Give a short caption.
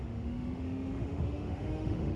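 Street traffic with a vehicle accelerating.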